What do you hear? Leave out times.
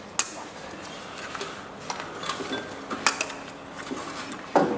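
Hand tools clinking and tapping against metal engine parts: a string of light, irregular metallic clicks and clinks.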